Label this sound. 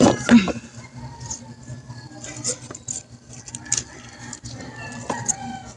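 chicken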